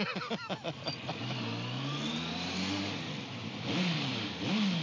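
Motorcycle engine accelerating: its pitch climbs steadily, drops back about three seconds in as a gear change, then rises and falls twice more in short swells near the end.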